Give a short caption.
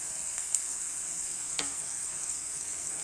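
Gujiya pastries deep-frying in a pan of oil: a steady high sizzle with a few scattered crackles.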